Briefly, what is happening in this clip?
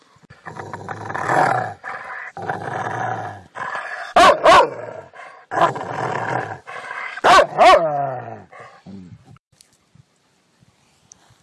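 Rottweiler barking and growling.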